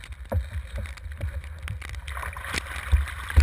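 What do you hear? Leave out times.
Wind buffeting the microphone of a mast-mounted action camera on a windsurf rig under sail, with water rushing and splashing against the board.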